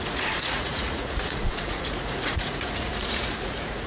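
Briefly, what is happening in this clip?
Mango tree leaves and branches rustling as they are pushed aside and handled.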